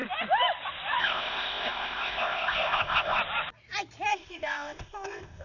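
Women shrieking and laughing in short rising-and-falling squeals over a steady wash of noise, likely surf. About three and a half seconds in, the sound changes abruptly to other people's voices and laughter.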